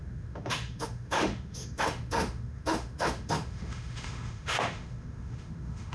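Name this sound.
handling noise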